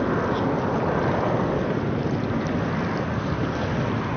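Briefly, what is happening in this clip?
Wind buffeting the microphone over the wash of water, with a steady low rumble beneath.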